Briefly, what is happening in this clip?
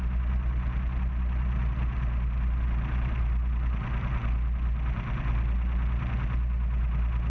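Racing powerboat's outboard engine running at low speed, a steady low drone heard from on board.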